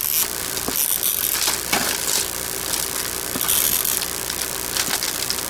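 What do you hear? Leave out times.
Tailor's chalk scratching across cotton fabric in a few short strokes as a line is marked, with small handling clicks and a faint steady hum underneath.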